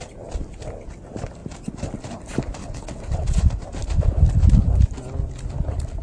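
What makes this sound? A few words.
mule hooves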